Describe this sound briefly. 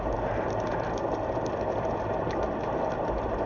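Underwater sound picked up by a GoPro in its housing.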